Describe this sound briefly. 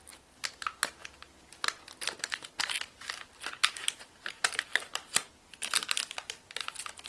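Foil film pouch and cardboard box crinkling and tearing in the hands as an instant-film pack is unwrapped.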